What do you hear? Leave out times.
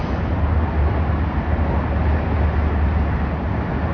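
Steady road traffic rumble from a freeway overpass.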